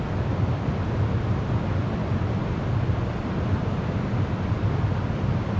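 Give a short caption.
Slow river water flowing, a steady rushing noise.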